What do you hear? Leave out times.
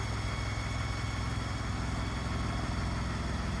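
Engine of a tracked shed-moving machine running steadily as it pushes a large portable shed.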